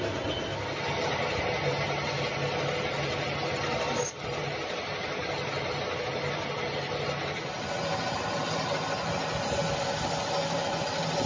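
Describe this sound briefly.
Metal lathe running steadily, a continuous mechanical hum with a few held tones.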